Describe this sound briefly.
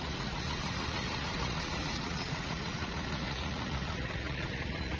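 Heavy vehicle engine running as traffic moves along a wet road, with a steady hiss of tyres and wind.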